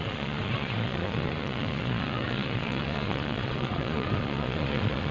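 Steady low rumble of an open jeep's engine as the jeep moves slowly at walking pace, mixed with outdoor crowd murmur and wind on the microphone.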